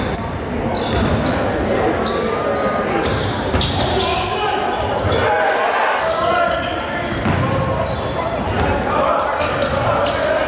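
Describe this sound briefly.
Live game sound of a basketball game in a gym: players' and crowd voices calling out over one another, and a basketball bouncing on the hardwood court in repeated knocks, all echoing in the large hall.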